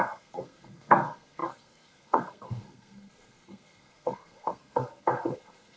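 Vegetable peeler scraping the skin off a potato in short, irregular strokes, about ten of them.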